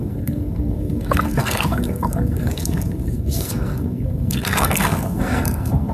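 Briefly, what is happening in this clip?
Shallow lake water sloshing and splashing, with several short splashes, as a hand gropes in the sandy bottom and scoops up freshwater clams; water trickles and drips off the hand.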